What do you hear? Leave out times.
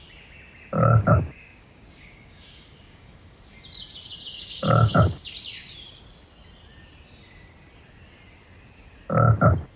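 A frog croaking with a deep, low call.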